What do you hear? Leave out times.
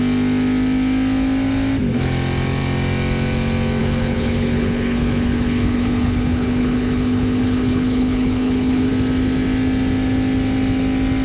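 Greenwood Corvette race car's V8 heard from inside the cockpit, at full throttle.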